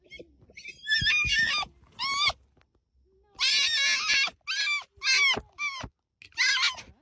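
Pet arctic fox calling in a rapid run of short, high-pitched, wavering yelps and whines, in about six bouts with short pauses between them.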